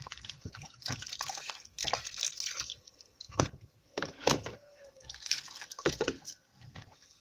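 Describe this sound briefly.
Water splashing and dripping while food is handled in a container, with irregular clicks and knocks from kitchenware.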